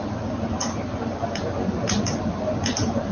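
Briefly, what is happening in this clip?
Irregular sharp clicks of computer input at a desk, about seven in all, two of them in quick pairs, over faint room hiss.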